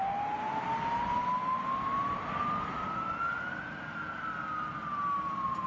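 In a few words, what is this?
fire engine siren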